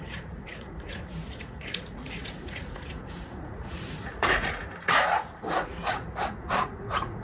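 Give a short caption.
Anodised aluminium hookah stem and downpipe being fitted together and into the glass base.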